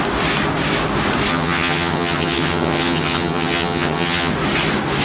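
Cloth wiping chalk off a chalkboard in repeated brisk strokes, a few a second, making a dry rubbing swish.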